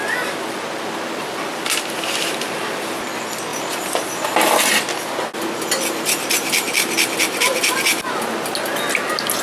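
Lemon rind being grated on a handheld metal grater: a run of quick rasping strokes, about five a second, for roughly two seconds in the second half. A single sharp click comes about two seconds in.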